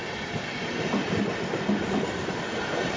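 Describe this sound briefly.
Intercity passenger coaches rolling slowly past along the platform, wheels clicking over the rail joints, with a high squeal of wheels at times.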